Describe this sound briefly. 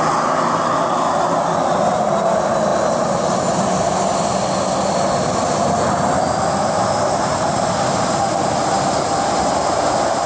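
Twin jet engines of a Boeing 737 running at taxi thrust, a steady whine over a rumble.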